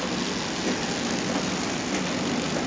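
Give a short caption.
A horizontal flow-wrapping machine running with a loud, steady mechanical noise.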